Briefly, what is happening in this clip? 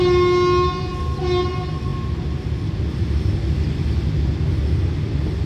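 A diesel-electric train at a station.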